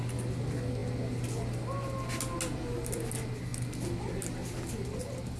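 A husky's claws clicking on a hard tile floor as it walks, a scattering of sharp ticks with a louder pair about two seconds in, over a steady low hum and faint background voices.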